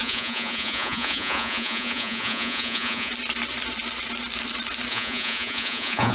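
Beef burger patties with mushroom, red onion and bell pepper pieces sizzling steadily in oil in a ridged grill pan, a fine crackling hiss. A faint steady hum runs underneath, and there is a single short knock near the end.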